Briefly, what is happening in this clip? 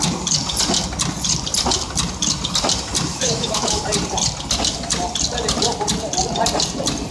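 Automatic dry-cell battery shrink-sleeve packaging machine running steadily: a fast, even clatter of sharp mechanical clicks over a constant low hum.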